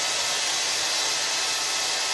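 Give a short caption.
Conair hand-held hair dryer running steadily, a continuous rush of blown air with a thin steady whine in it.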